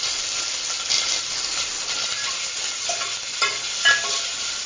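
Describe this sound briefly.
Chopped onions and curry leaves sizzling in hot oil in a pot, tempering for sambar, with a steady hiss and occasional scraping as they are stirred.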